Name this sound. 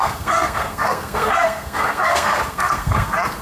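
dog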